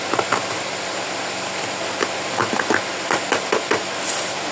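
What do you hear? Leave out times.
Fingers tapping and handling a small cardboard box.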